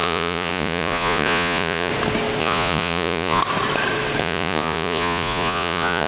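Pickleball paddles striking a hard plastic ball in a fast rally at the net, an irregular series of sharp pops, with short sneaker squeaks on the hardwood court between hits.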